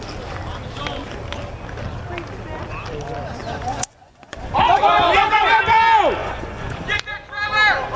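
A single sharp crack of a bat meeting a baseball about three and a half seconds in, followed by loud shouting voices for about a second and a half. Another click and more yelling come near the end, over a steady outdoor murmur.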